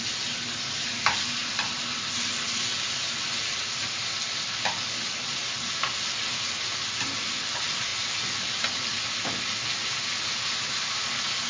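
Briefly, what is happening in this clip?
Slices of pork belly sizzling in melted butter in a non-stick frying pan.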